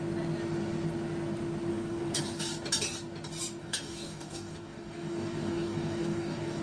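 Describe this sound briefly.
Metal ladle scooping fried tofu puffs, clinking and scraping against a ceramic bowl and a steel wok in several short runs, over a steady hum.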